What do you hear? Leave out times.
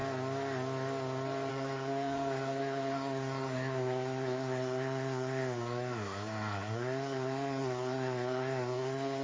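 A power tool running continuously.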